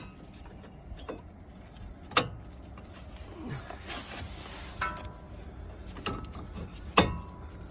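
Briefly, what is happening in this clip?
Metal tools and brake parts clinking and knocking during a brake pad change, with scattered sharp clicks, a few ringing briefly.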